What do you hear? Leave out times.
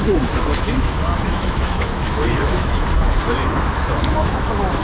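Outdoor market ambience: faint voices of people talking at a distance over a steady low rumble, with a few light clicks scattered through.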